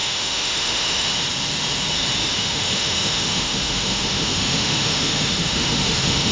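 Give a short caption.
Million-volt spark-gap Tesla coil firing: a loud, steady hissing buzz from its spark gap and the arcs discharging into the pyramid and the sphere above.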